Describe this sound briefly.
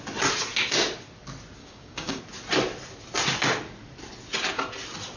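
Picture cards being handled and set down in a plastic sorting case on a table: several irregular sharp taps and card slaps.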